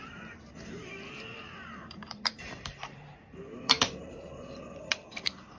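Sharp plastic clicks and taps in small clusters as small ink pads and a sponge dauber are handled on a desk, the loudest about four seconds in. A faint background soundtrack with a voice now and then runs under them.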